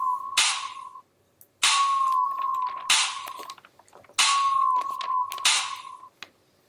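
Sparse backing-track beat: sharp snap-like hits about every 1.3 seconds over a short wavering tone that comes back every two and a half seconds, in a small room.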